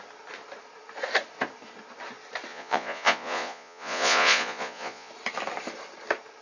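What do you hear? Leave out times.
Cardboard packaging being handled and closed.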